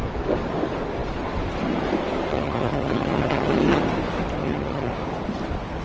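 Sea waves washing against the rocks, with wind buffeting the microphone; the wash swells a little louder about midway.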